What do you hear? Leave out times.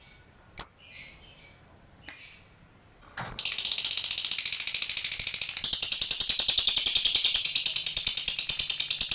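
Lovebird calling.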